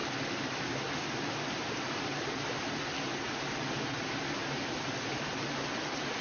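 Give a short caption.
Steady rush of flowing stream water, with a few faint crackles from the campfire.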